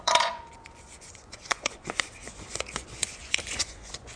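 Folded paper raffle slip drawn from a tub of lots and unfolded: a string of short, crisp paper crackles and rustles, loudest just after the start.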